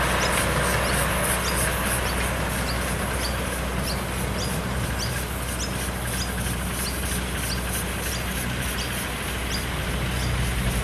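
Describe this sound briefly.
Miniature live-steam model of NSW 36 class locomotive 3658 running with a goods train: a steady hiss with a fast ticking beat, easing off as it draws away. Short high chirps repeat throughout.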